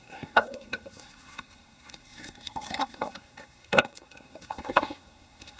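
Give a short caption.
Dry wooden sticks knocking and clacking against each other as they are handled, a scattered run of sharp knocks, some with a short hollow ring.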